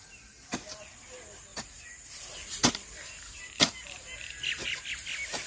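Hand hoe chopping into dry, crumbly soil, about one strike a second, the loudest two in the middle. Birds chirp in the background, more busily near the end.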